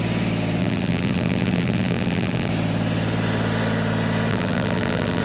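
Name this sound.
tractor engine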